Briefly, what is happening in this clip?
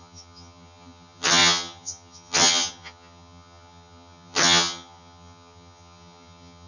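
Handgun shots fired one at a time at a shooting range, from a CZ .22 LR pistol and a Glock 9mm.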